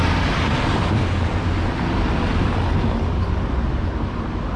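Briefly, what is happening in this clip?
Cars driving past on a narrow cobbled street. A steady low engine rumble comes first.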